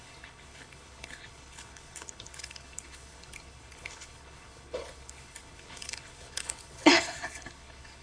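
A cat biting and chewing a raw cabbage leaf, with small crisp crunches throughout and two louder crunches in the second half, the first about six and a half seconds in being the loudest.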